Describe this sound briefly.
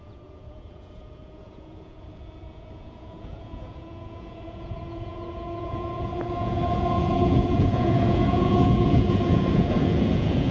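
Old-model EMU electric local train accelerating past at close range.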